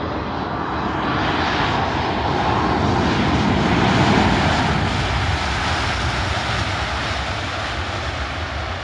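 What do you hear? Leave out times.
Airbus A319-131 airliner with IAE V2500 engines landing.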